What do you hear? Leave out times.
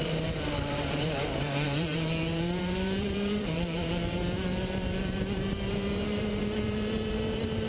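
Rotax DD2 shifter kart's 125cc two-stroke engine heard from the driver's helmet, revving up out of each corner and falling back on braking. The pitch climbs and drops over and over.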